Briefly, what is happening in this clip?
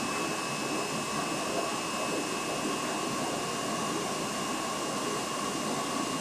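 A small motor running steadily.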